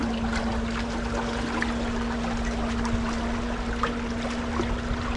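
Small canal boat under way: its motor gives a steady, even hum while water trickles and splashes along the hull.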